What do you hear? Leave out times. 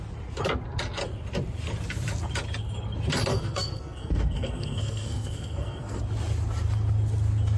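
Wooden barn door being clipped open: a few sharp clicks and knocks from its metal hook latches and boards.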